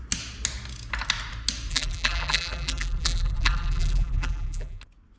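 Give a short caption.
Socket ratchet wrench worked in quick back-and-forth strokes, its pawl clicking as bolts at a motorcycle's front wheel are tightened.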